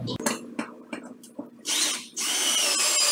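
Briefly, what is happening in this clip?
Cordless drill driving screws into a drywall ceiling panel: a few clicks and a short burst of the motor.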